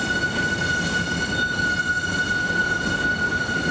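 Freight train of boxcars rolling past, a steady rumble of wheels on rail, with a steady high-pitched whine over it.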